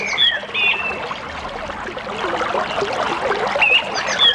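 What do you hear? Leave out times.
Steady rush of river water running over shallow rocky riffles.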